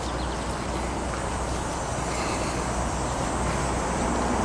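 Steady outdoor background hiss with faint insects chirring in the background.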